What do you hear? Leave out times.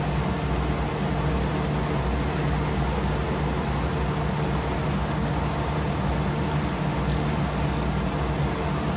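Steady mechanical hum with an even rushing noise, as of a running fan, with a few faint light clicks now and then.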